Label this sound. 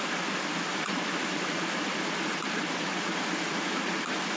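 computer mouse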